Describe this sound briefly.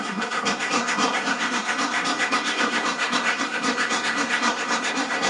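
A coin scratching the scratch-off coating from a paper scratchcard in rapid back-and-forth strokes: a short burst, a brief pause.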